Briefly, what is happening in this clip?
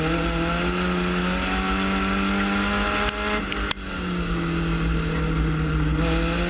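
Four-cylinder ministock dirt-track race car's engine at racing speed, heard from inside the cockpit. The revs climb along each straight and drop off sharply into each turn, several times over.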